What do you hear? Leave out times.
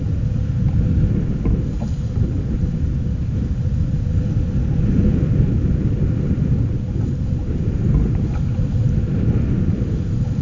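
Wind buffeting the microphone on the deck of a sailing yacht under way, a steady low rumble, with the rush of water along the hull beneath it.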